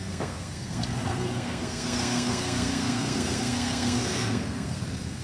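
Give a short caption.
Kiln machinery humming steadily.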